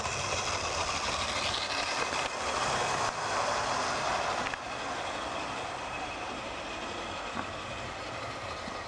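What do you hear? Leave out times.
Tinplate O gauge electric model train running on nickel-silver track: the locomotive's motor whirring and the wheels rattling along the rails, growing louder and fading as the train comes close and moves away.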